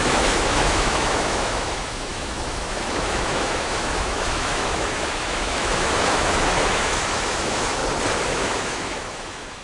赤崁村, Baisha Township - Sound of the waves
Sound of the waves, at the beach
Zoom H6 Rode NT4
Penghu County, Baisha Township, 22 October 2014